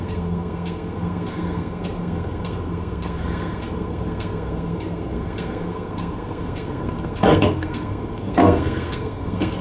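A clock ticking steadily and faintly, just under two ticks a second. Near the end come two louder knocks about a second apart.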